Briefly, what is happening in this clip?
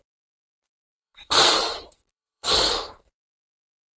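A person's short breaths close to the microphone.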